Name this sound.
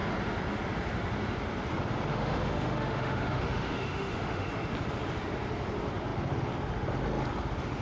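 motorcycle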